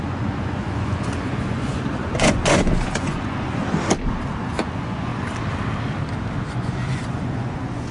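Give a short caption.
Steady low hum of a car engine idling.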